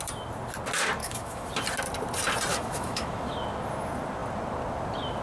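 A few sharp metal clicks and knocks in the first couple of seconds, the loudest about a second in, as clamp, hammer and sheet-metal stock are handled on a steel cart; then a steady background hiss with two faint bird chirps.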